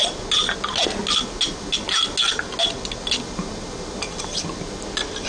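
Table knife clinking and scraping inside the neck of a ketchup bottle, digging out thick ketchup that won't pour: a quick run of sharp clicks, about three or four a second, thinning out about three and a half seconds in.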